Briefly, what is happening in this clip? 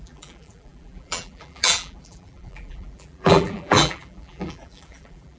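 A metal spoon clinking and scraping against a plate in a few scattered sharp clicks.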